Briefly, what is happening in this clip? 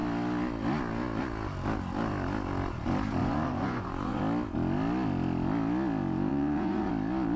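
Yamaha YZ250FX's 250cc four-stroke single-cylinder engine running on the move.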